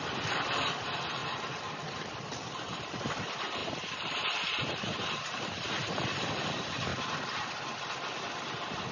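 Red steel-mesh utility wagon rolling and rattling over pavement as a power wheelchair tows it, a steady rolling noise with constant fine rattle.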